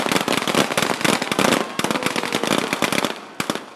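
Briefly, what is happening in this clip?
Small-arms fire from a section of marines fighting through an enemy position.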